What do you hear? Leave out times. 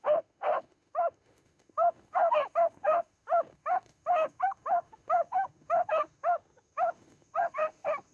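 Beagles giving tongue on a rabbit's trail.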